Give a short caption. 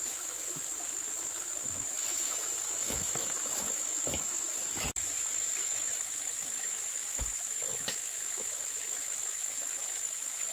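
Steady, high-pitched drone of insects calling without a break, with a few faint, scattered knocks.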